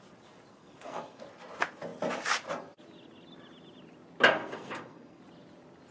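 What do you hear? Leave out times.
Scattered knocks, taps and clunks of sheet-metal car body parts being handled, a few of them ringing briefly.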